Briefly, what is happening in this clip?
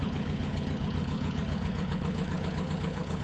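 Fishing boat's engine idling steadily with a fast, even chugging.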